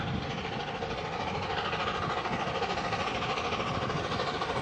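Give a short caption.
NSW 59 class steam locomotive 5917 hauling a passenger train as it approaches.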